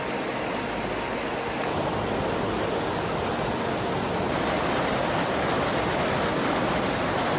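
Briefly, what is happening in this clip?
Mountain creek rushing over rocks, a steady wash of water noise.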